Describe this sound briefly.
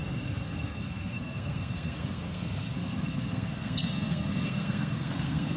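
Steady low rumbling background noise with a thin, constant high whine above it.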